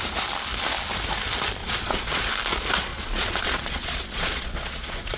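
Thin black plastic bin bag crinkling and crackling as it is pulled and unwrapped by hand from a wrapped item, a dense, continuous run of small crackles.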